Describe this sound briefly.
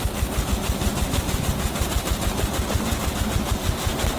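A fine-mesh metal sieve being tapped to sift cake flour and almond powder into a glass bowl.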